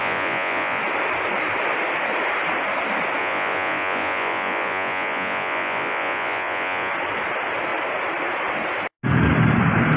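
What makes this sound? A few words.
rain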